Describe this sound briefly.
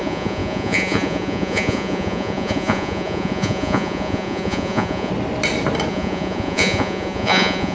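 Kitchen knife dicing tomato on a plate: irregular sharp clicks and clinks as the blade strikes the plate, about fifteen of them, over a steady low hum.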